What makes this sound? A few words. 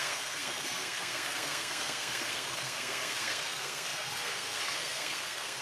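waterwheel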